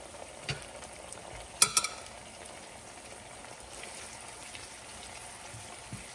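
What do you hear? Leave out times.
Sliced onions frying in oil in a nonstick pan, a steady sizzle.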